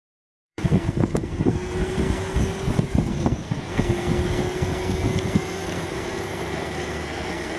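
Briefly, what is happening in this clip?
A 36-volt electric mini pocket bike's motor whining as it rides, the whine climbing slowly in pitch again and again as it gathers speed, over steady road and wind noise.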